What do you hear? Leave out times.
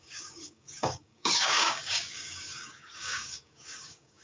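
Metal spatula scraping and turning thick, sticky glutinous rice in a wok as biko is stirred.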